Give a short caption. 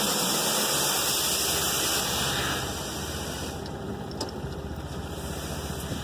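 Automatic car wash spraying water over the car, heard from inside the cabin.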